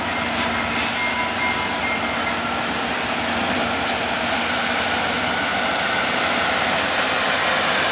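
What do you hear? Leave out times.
VIA Rail GE P42DC diesel locomotive running with a steady low hum and a steady whine.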